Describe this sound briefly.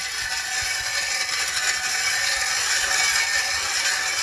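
Hand ice auger boring a hole through ice, its blades cutting and scraping steadily as it is turned.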